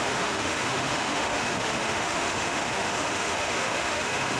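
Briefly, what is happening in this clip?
Busy open-air market ambience: many people talking at once over a steady background noise, with a few sharp clicks.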